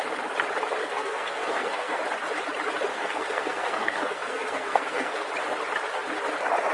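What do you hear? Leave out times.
Small stream running steadily over stones, trickling and gurgling without a break.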